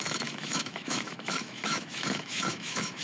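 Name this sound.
knife scraping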